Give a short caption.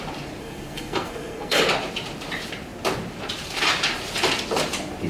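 Paper documents being handled and leafed through on a meeting table, with scattered sharp knocks and clicks.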